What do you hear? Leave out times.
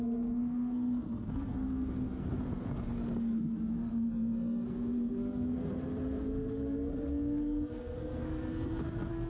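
Kawasaki ZX-6R inline-four sportbike engine running hard at high revs, its pitch rising and falling with throttle and gear changes, under loud wind rush.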